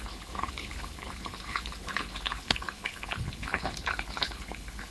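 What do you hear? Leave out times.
Two Papillon puppies eating soft food from a glass bowl.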